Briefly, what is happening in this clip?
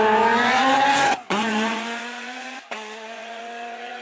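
Hill climb race cars driven hard past the spectator, one after another, the engine note rising and falling again and again as they rev up and back off.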